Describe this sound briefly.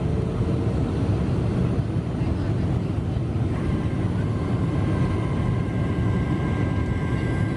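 Steady rumble and rush of a Qantas Boeing 747's engines and airflow, heard inside the passenger cabin over the wing.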